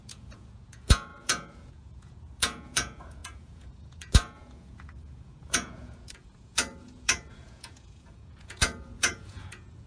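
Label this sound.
torque wrench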